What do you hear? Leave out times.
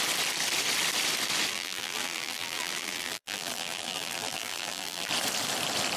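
Geckos and meat sizzling in hot fat on a flat slab over a fire: a steady dense crackle with scattered small pops.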